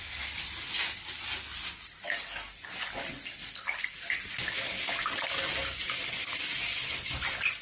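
A hand swishing and squeezing lumps of dough in water in a large metal basin, with light sloshing and small splashes, louder from about halfway through.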